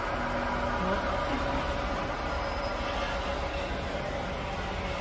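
Demolition excavator with a crusher attachment working: its engine and hydraulics running steadily, with a constant hum and rumble.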